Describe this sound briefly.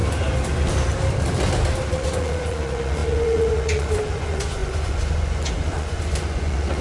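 ADL Enviro 400 MMC bus heard from inside the saloon while under way: a steady low engine drone, with a whine that slides down in pitch several times as the bus pulls away and changes gear. Now and then the body gives a sharp knock or rattle.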